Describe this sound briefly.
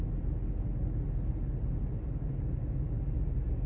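Steady low hum of a car's engine idling, heard inside the cabin.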